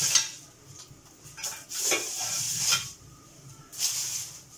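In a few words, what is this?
cooking pot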